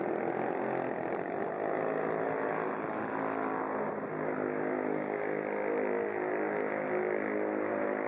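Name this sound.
bus engine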